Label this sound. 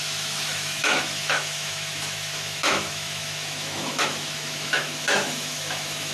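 spatula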